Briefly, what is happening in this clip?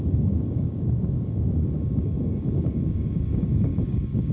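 Loud, steady low rumble of wind and road noise from a moving vehicle, fluttering constantly.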